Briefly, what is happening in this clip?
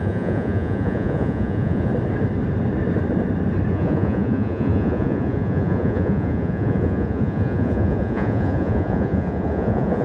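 Empty ore train's wagons rolling past on the rails: a steady clatter and rumble of wheels on track, with a faint thin squeal above it.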